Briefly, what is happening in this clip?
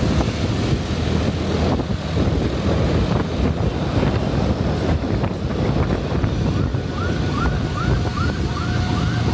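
A siren sounds through street traffic.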